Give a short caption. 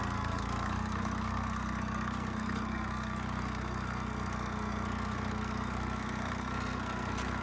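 Detroit Diesel 2-71 two-cylinder two-stroke diesel in an old Allis-Chalmers HD5 crawler dozer, running steadily at low speed.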